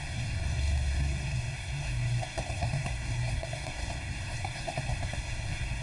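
Steady low electrical hum with background hiss. From about two seconds in come quick runs of soft clicks, a computer mouse clicking or scrolling through a list.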